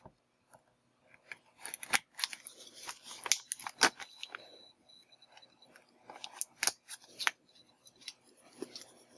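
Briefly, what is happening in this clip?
Cardboard and clear-plastic retail box being handled and opened by hand: irregular crinkling, rustling and sharp clicks of the packaging. It comes in bursts.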